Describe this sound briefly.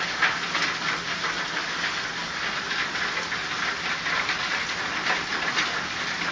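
Cassiterite sand processing plant running: a steady wash of machinery rattle and flowing slurry water from the jig separator and sand chute, with a steady motor hum underneath.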